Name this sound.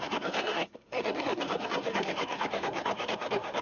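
handsaw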